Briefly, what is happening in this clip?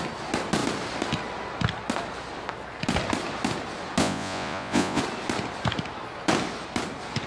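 Fireworks display.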